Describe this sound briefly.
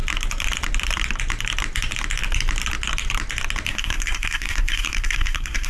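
Steady typing on a custom mechanical keyboard, a Matrix 8xv2.0 Add in a full aluminium case with an aluminium plate and lightly lubed Cherry MX retooled black linear switches. Keystrokes follow close together.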